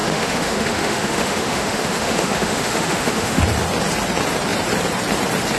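Steady rain falling, heard as an even hiss with no distinct drops or rhythm.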